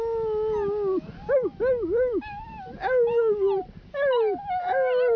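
Small dog howling and yowling: one long howl, a few short yelps, then three more howls, each dropping in pitch at the end. It is the dog 'talking' back to its owner's coaxing.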